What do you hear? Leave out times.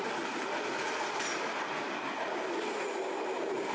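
Running noise of a Czech Railways rapid train's rear passenger coach, heard inside the coach: a steady, loud rumble and hiss of the wheels rolling on the rails as the train moves along.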